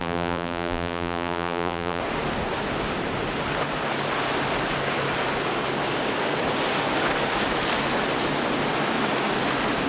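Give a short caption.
Surf and churning water with wind on the microphone, over the steady low hum of a center-console boat's outboard engines.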